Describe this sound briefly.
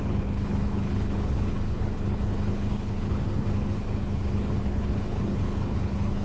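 Small helicopter's engine and rotor heard from inside the cockpit: a steady loud drone with a fast, even rotor beat and a thin, steady high whine over it.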